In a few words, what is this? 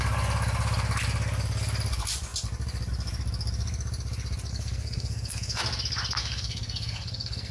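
motorcycle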